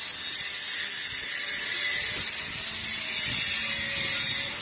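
A power tool running steadily in the shop, giving a loud, even hiss with a faint whine underneath. A few low thuds come around the middle.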